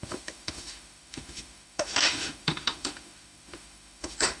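A screwdriver prying the plastic outlet pipe off a Saeco coffee machine's plastic brew group: scattered plastic clicks and scrapes, with a louder scraping rattle about two seconds in and a sharp click near the end.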